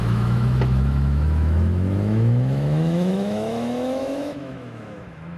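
Car engine pulling away: its revs climb in one long, steady rise in pitch for about four seconds, then the pitch drops and the sound fades about four seconds in as the car drives off.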